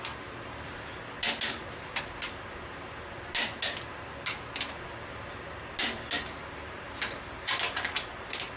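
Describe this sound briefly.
Ratcheting torque wrench on the cylinder head bolts of a big-block Chevy 454.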